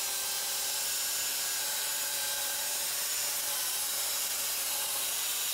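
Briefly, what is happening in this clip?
Homemade sawmill's engine-driven blade cutting through a hickory log, a loud, steady sawing drone.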